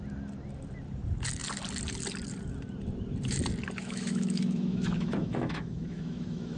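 Hooked striped bass splashing at the surface beside a kayak while being brought in, in several bursts of splashing, with two sharp knocks a little past halfway.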